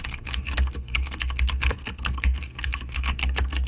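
Rapid, irregular clicking, several clicks a second, over a steady low hum.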